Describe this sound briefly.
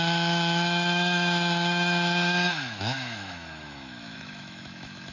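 Stihl MS 881 two-stroke chainsaw cutting through a log, its engine pitch wavering as the chain loads up in the wood.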